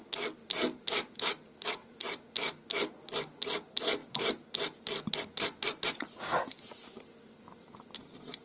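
Pastel pencil scratching across pastel paper in quick, short, rhythmic strokes, about four a second, as fur hairs are drawn in. The strokes stop about six and a half seconds in.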